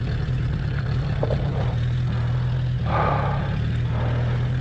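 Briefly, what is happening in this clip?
Suzuki Bandit 1200S's inline-four engine running at a steady, low engine speed, its pitch holding level without revving.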